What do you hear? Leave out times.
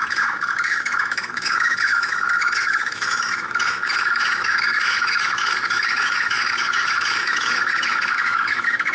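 Gaggia Brera espresso machine dispensing hot water through its steam wand into a glass of espresso.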